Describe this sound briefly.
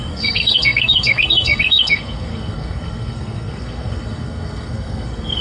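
A small songbird singing.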